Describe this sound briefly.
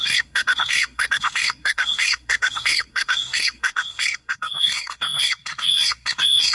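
Gray francolin calling.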